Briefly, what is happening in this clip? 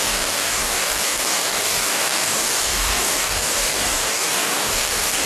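Waterfall pouring into a rock pool.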